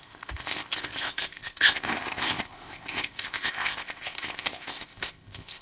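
Foil wrapper of a Panini Prizm basketball card pack being torn open and crinkled by hand: an irregular run of sharp crackles and rustles.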